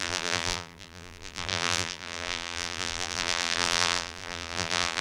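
Crumpled brown packing paper rustling and crinkling as it is pulled out of a cardboard box, in uneven bouts with short lulls.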